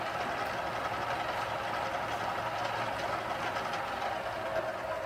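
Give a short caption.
Drill press spindle running a 1.5-inch countersink bit as it chamfers a 1.5-inch hole in thick steel plate: a steady machine hum of several tones.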